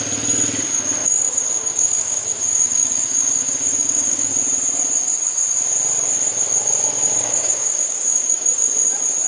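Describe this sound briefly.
Crickets trilling in one steady, unbroken high tone throughout.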